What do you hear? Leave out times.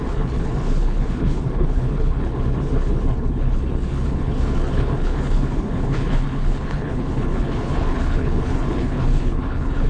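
A car's engine and tyres running while driving, heard from inside the cabin: a steady low rumble.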